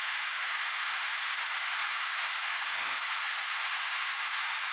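Aged kimchi, fish cake and green onion sizzling steadily in oil in a hot frying pan.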